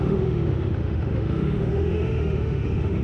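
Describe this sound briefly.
Dirt bike engine heard close from on board, revving up and down over and over as it rides a dirt trail, with a few sharp knocks and rattles from the bike over rough ground.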